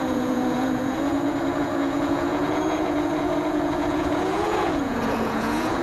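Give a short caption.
Brushless motors (DYS 1806) of a mini FPV quadcopter spinning 6x4.5 propellers: a steady whine whose pitch drifts up and down with the throttle.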